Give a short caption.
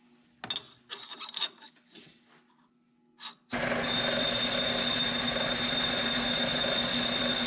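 Metal lathe spinning down after a cut.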